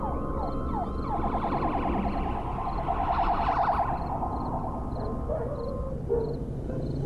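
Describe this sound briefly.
Several emergency-vehicle sirens wailing at once, their pitches rising and falling slowly and crossing over each other.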